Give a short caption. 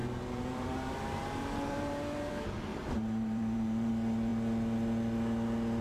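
BMW E30 320i's straight-six engine heard from inside the cabin as the car pulls away from a pit stop.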